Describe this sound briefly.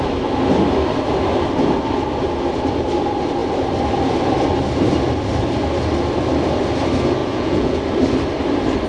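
Stockholm A32 light-rail tram running along the track, heard from inside the driver's cab: a steady rumble of wheels on rail with occasional clicks.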